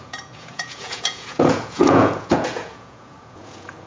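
Metal clanks and knocks from a solid cast-iron hotplate burner being handled: a few light clicks, then three louder knocks in quick succession around the middle.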